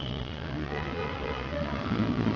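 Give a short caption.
Steady background noise with a low rumble, like road traffic, and indistinct voices.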